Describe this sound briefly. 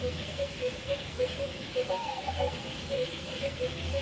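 Woodland ambience of several birds calling together.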